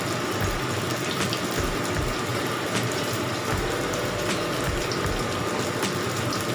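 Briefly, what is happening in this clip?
Vegetable fritters of shredded cabbage and carrot in flour batter deep-frying in hot oil in a wok: a steady sizzle full of small pops and crackles.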